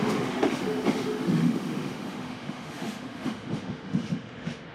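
Class 185 diesel multiple unit passing over a level crossing, its wheels clicking over the rail joints. The sound fades and the clicks thin out as the train moves away.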